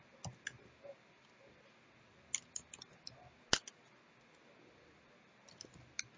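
Computer keyboard keystrokes while typing a command: scattered single key clicks and short quick runs with quiet gaps between, one sharper click about halfway through.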